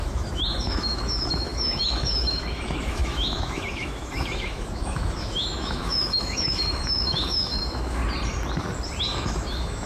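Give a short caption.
Several woodland songbirds singing, with short, repeated downward-slurred notes and quick higher runs of notes, over a faint low rumble.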